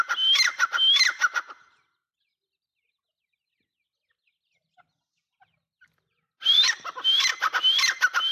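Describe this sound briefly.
Grey francolin calling loudly.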